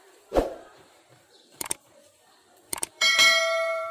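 A dull bump and a few sharp clicks, then a struck piece of metal rings out once about three seconds in, a clear ringing tone that dies away slowly.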